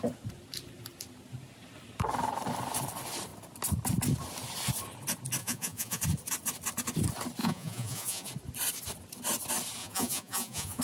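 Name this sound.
marker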